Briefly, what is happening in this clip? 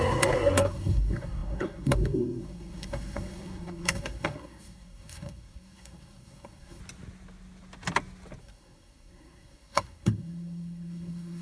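Cold start of a BMW E46's 2.0-litre four-cylinder diesel in hard frost. After a few clicks, a steady low hum and a short beep.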